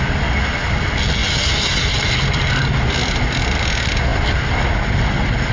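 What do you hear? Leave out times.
Boat's engine running with a steady low rumble, with wind on the microphone and bursts of water hissing past the hull.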